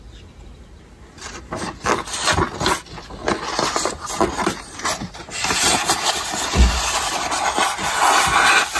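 Paper crackling and rustling as a folded map in a paperback book is folded shut. This is followed by a longer steady rubbing of paper and card as the book is closed and slid in among other books on a wooden shelf, with a couple of soft bumps.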